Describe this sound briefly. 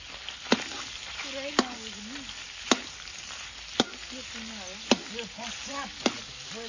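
Food sizzling as it fries in a pan while being stirred.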